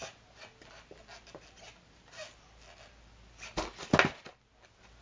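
Skateboard ollie attempt on carpet: light scuffs and taps of shoes and board, then two sharp knocks close together about four seconds in as the board is popped and comes back down.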